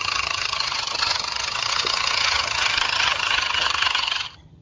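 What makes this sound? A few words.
RC toy truck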